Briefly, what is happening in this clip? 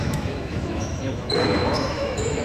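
A basketball being dribbled and bounced on a hardwood gym floor during a game, with players' and spectators' shouts and calls echoing in the large gym.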